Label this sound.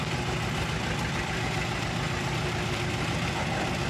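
diesel engine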